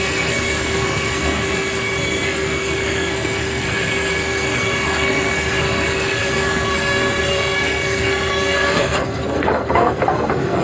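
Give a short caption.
Circular sawmill running through poplar logs: the big saw blade spins with a steady hum and whine.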